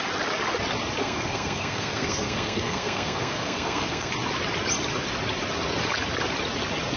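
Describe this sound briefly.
Steady rush of a flowing jungle stream.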